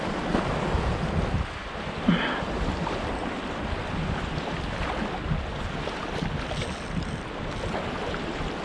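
Small ocean waves washing around shoreline rocks, with wind buffeting the microphone; one brief sharper sound stands out about two and a half seconds in.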